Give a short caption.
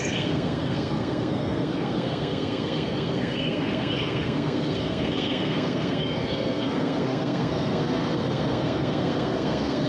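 The installation's soundtrack for volcanic landscapes.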